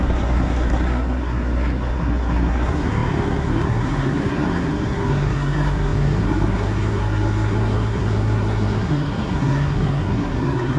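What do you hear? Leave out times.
Tractor-trailer's diesel engine running steadily, its engine note stepping up and down a few times.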